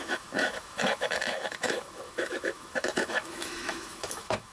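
Liquid glue being squeezed from a plastic squeeze bottle, its nozzle tip drawn over the back of a cardboard panel in short, irregular strokes, with a sharp tap near the end.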